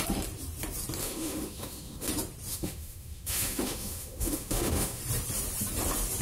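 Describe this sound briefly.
A cardboard box being handled and its top flaps pulled open: faint scattered scrapes, rustles and knocks of cardboard.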